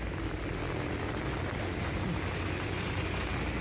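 Steady hiss of heavy rain with a continuous low rumble underneath.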